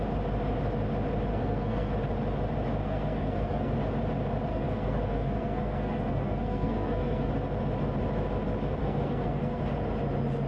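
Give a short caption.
EMD SD50 diesel locomotive running under way, its 16-cylinder two-stroke EMD 645 engine working steadily over the rumble of the train.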